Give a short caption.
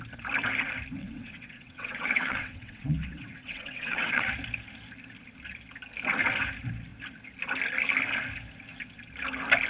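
Single-blade canoe paddle stroking through lake water.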